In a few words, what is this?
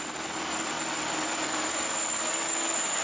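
road traffic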